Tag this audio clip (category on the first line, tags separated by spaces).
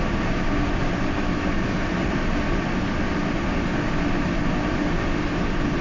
Sound effects > Other mechanisms, engines, machines
2025 81000 air-vent Albi Early Early-morning exhaust France hand-held handheld humm Mono morning Occitanie Outdoor Rode Single-mic-mono Tarn Tascam vent Wind-cover WS8